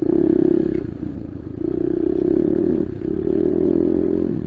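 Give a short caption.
Dirt bike engine running on and off the throttle while riding a rough jungle trail, its pitch rising and falling with each burst of power. There is some clatter and scraping from the bike over the rough ground.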